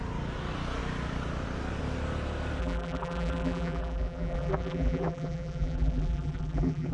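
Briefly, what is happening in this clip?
Scooter engine running as the scooter rides off along the road.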